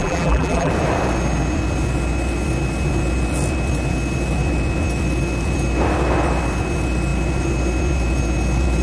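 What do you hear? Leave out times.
CNC knife-head foam cutting machine running as it cuts a thick foam board.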